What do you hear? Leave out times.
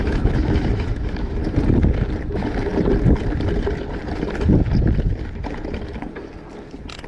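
Wind buffeting the microphone during a ride, with scattered clicks and rattles.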